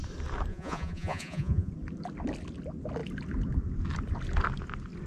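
A hooked fish splashing at the water's surface as it is reeled toward the bank, in irregular splashes.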